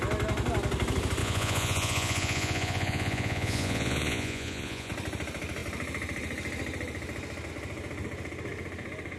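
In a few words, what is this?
engine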